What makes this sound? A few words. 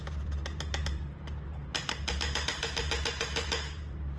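flour sifter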